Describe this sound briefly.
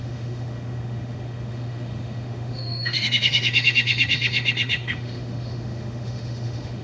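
Songbirds singing.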